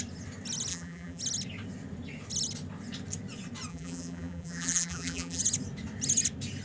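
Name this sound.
budgerigar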